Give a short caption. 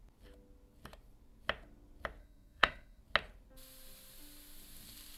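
A chef's knife chopping sausage on a wooden cutting board.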